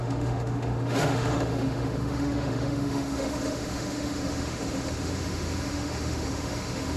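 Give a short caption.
Benchtop drill press motor running steadily while the bit drills a quill-pen hole into a turned cedar block.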